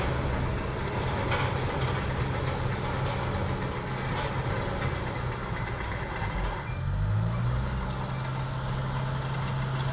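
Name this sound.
construction machinery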